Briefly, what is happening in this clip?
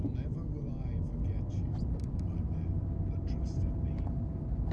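A car driving slowly along a rough, narrow road, heard from inside the cabin as a steady engine and tyre rumble. A few light knocks and rattles come through.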